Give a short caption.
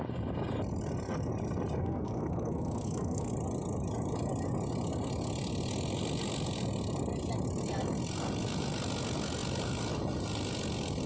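Diesel tractor engines running steadily at close range, one of them a Mahindra DI 575 XP Plus working to pull its loaded trailer out of mud.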